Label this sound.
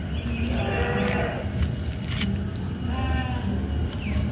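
animal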